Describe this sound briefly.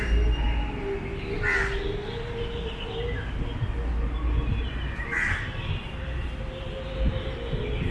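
A crow cawing.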